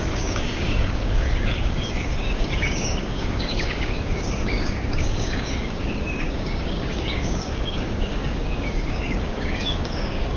Forest near the house. MIX PRE 6 II, Haun MBP with cardio capsules ORTF. Sun after the rain.
12 March, ~08:00